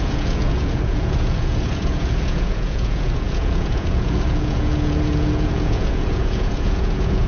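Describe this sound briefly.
Suzuki Eeco van driving, its 1.2-litre four-cylinder petrol engine running over a steady, heavy low road rumble.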